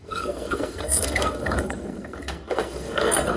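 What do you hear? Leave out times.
Plastic toy garbage truck and toy trash bins handled on a hard floor: plastic clicks and clatters, with two longer spells of low rumbling as the truck's wheels roll.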